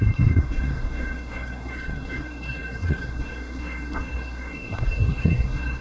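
Railroad grade-crossing bell ringing steadily in a fast, even repeat, with gusts of wind buffeting the microphone.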